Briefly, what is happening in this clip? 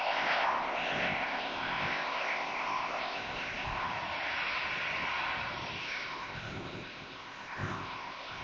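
Boeing 757-224's Rolls-Royce RB211 turbofans at takeoff thrust, a loud jet roar as the airliner rolls down the runway and lifts off.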